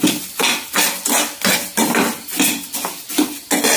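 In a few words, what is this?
stirring spoon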